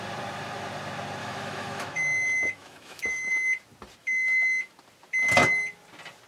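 Oster countertop microwave oven running with a steady hum that stops about two seconds in as the cycle ends, followed by four long end-of-cycle beeps about a second apart. Its door is pulled open with a click during the last beep, and a few light knocks follow.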